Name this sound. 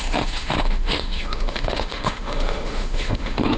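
ice chewing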